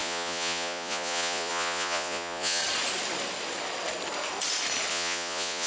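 Steel nails and scrap metal thrown onto a magnet-covered body, with a continuous metallic clatter and jangle as the pieces strike, stick and slide off. Louder clanks come about two and a half seconds in, again about four and a half seconds in, and near the end.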